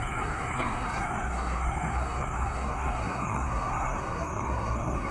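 Steady low ambient rumble with a hiss over it, and one faint click about half a second in.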